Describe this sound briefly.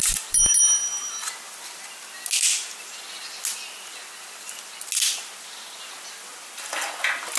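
Handling sounds of a plastic container.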